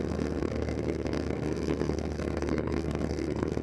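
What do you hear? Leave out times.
Cessna 182RG's six-cylinder piston engine and propeller running steadily in flight, heard from inside the cabin as a constant low drone.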